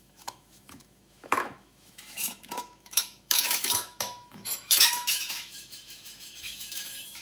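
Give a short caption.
Handheld twist spice grinder grinding seasoning into a bowl: a fast, fine crackle in two long runs, with a few sharp knocks between them.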